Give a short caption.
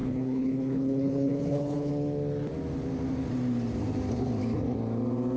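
Sport motorcycle engines passing at speed, their exhaust notes rising and falling as the riders accelerate through a bend.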